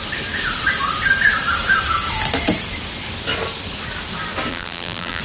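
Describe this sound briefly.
Eggplant and zucchini slices sizzling on a barbecue grill, with a steady hiss. Metal tongs click sharply and irregularly against the grill grate as slices are turned and lifted off.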